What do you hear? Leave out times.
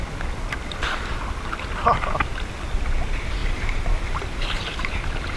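Sea water lapping and sloshing against a waterproof action camera held at the waterline, heard as a low rumble with small clicks and gurgles.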